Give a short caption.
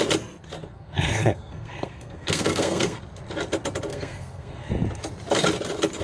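Metal door mail-slot flap clacking and paper rustling as envelopes are pushed in through the slot and shoved back out by a cat.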